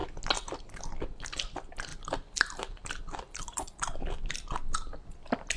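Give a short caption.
Close-miked mouth sounds of a person biting and chewing raw prawn meat soaked in soy-sauce marinade: rapid, irregular clicks of chewing.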